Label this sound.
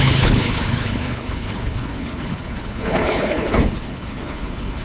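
car tailgate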